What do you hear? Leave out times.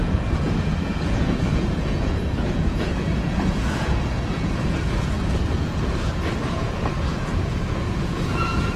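A train rolling past close by, its wheels clattering steadily over the rails.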